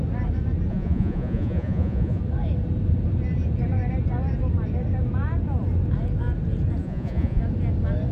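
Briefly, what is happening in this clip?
Airliner cabin noise while descending: a loud, steady low rumble of jet engines and airflow with a faint steady hum running through it. People talk in the background.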